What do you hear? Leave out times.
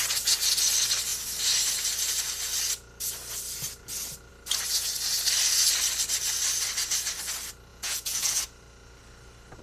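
Compressed-air blow gun hissing in long blasts as it blows dirt and fuel residue off a carburetor.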